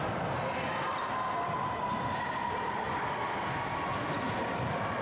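Volleyballs being struck and bouncing on a hardwood gym floor, with short knocks over the constant echoing din of a busy gymnasium.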